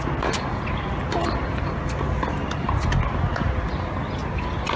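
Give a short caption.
A tennis ball being bounced before serves and struck by rackets in a rally.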